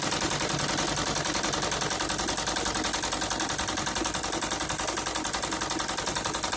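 Sewing machine running steadily at speed, needle stitching a straight seam along a folded hem of cotton cloth in a fast, even rhythm.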